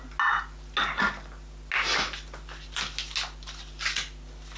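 Handling noise: a run of short, irregular rustles and knocks as dog-food tins and box packaging are picked up and moved about on the floor.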